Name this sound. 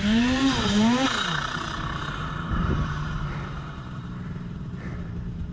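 snowmobile engine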